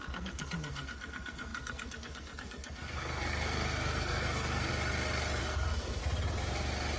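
Motor scooter's small engine idling with a fast, even ticking, then running louder and steadier from about two and a half seconds in, easing off just before the end.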